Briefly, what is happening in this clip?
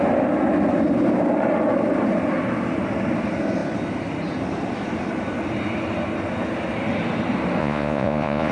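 Airliner engines running loud and steady.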